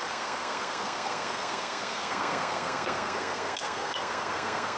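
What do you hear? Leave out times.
Steady rush of a valley stream flowing.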